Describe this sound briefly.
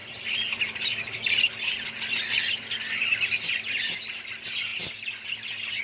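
A cage of budgerigars chattering and chirping continuously, many birds calling over one another.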